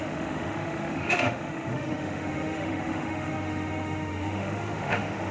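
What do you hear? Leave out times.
Komatsu PC200 hydraulic excavator's diesel engine running steadily while it digs and loads soil, with a few sharp knocks from the work.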